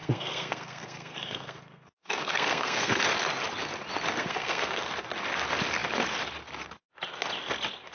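Dry fallen leaves and twigs crackling and rustling as hands dig through the leaf litter to pick mushrooms. The sound cuts off abruptly twice for a moment and resumes, loudest in the middle stretch.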